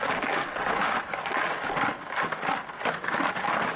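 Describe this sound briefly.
Soil and small stones scraping and rattling in a plastic bucket with holes drilled in its bottom, shaken by hand as a sieve.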